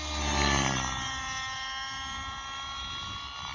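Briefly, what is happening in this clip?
Nitro RC helicopter's O.S. 55 HZ two-stroke glow engine running with its tuned pipe, together with the beat of the main rotor.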